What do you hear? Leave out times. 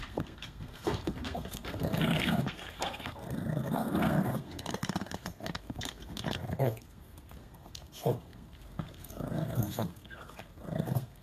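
Small dog gnawing and crunching a chew treat: a run of sharp crunching clicks.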